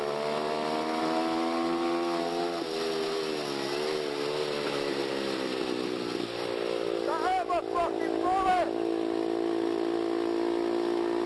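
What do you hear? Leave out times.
Small motorcycle engine running under way.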